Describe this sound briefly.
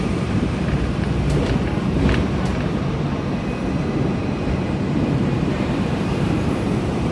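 Hong Kong double-decker tram running along its track, heard from on board: a steady rumble of wheels and motor with frequent clicks and clatter from the wheels on the rails, and a faint high whine that comes and goes.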